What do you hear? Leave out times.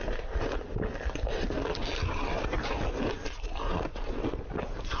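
Close-miked crunching and chewing of block ice coated in matcha powder: a dense, irregular run of sharp cracks and crackles.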